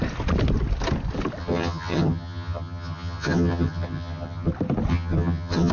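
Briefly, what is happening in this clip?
Scattered knocks and clunks of a landing net and fishing gear being handled against a plastic kayak, over a low wind rumble on the microphone.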